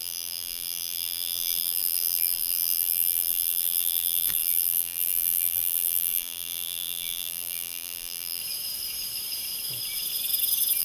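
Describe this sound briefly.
Night insects, crickets or bush-crickets, chirping in steady repeating pulses, sped up to double speed.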